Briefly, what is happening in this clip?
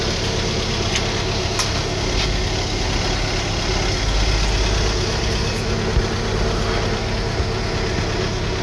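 Steady low mechanical hum of a running motor, with a few short, sharp clicks and taps scattered through it.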